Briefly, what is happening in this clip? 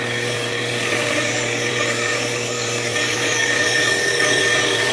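Benchtop bandsaw running and cutting a mahogany spoon blank with a cast-resin handle, the blade sawing steadily through the wood.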